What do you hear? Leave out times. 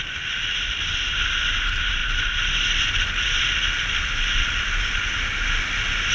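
Sliding down a groomed ski run, heard through a GoPro in its housing: a steady rushing hiss of snow under the rider with wind buffeting the camera microphone, swelling as speed builds.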